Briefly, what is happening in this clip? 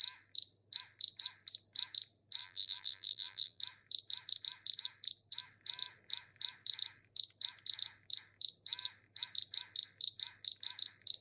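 Polimaster PM1703-GNA dosimeter beeping.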